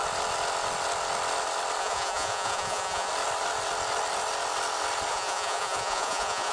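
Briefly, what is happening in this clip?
Portable air compressor running steadily, pumping air into the tyre through the hose on its valve.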